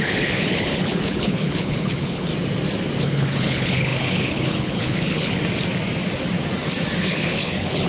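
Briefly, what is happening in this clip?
Cleaver blade scraping the scales off a whole fish on a wooden chopping block, in runs of quick rasping strokes with short pauses between. A steady low rumble of road traffic runs underneath.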